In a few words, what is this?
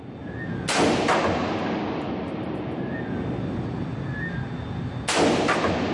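rifle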